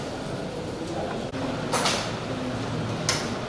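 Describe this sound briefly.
Indistinct background voices and room noise.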